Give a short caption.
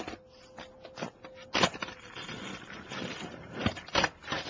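Skateboard wheels rolling over coarse asphalt in several passes, broken by sharp clacks of the board hitting the ground.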